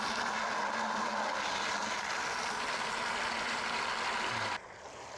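Water from a garden hose pouring into a plastic 5-gallon bucket: a steady rushing splash. About four and a half seconds in it drops suddenly to a much fainter rush.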